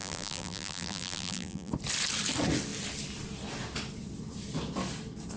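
Crinkling and rustling of a small cardboard box and its plastic film as it is cut open and unwrapped by hand.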